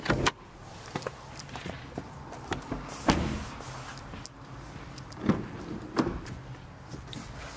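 Clunks and thumps of a Land Rover Discovery Sport's doors being opened and shut, with the camera knocking about: a loud thump just after the start, another about three seconds in, and two more around five and a half to six seconds, with small clicks between.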